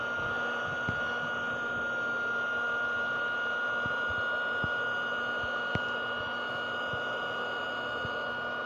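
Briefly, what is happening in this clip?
Ozark Trail Quick-Fill battery-powered air pump running steadily with a high whine as it inflates an air mattress through the valve.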